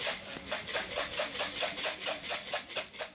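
Rapid, even rattling, about seven shakes a second, of grain shaken in a feed tin to call racing pigeons down to the loft. Near the end a steady high-pitched whistle starts.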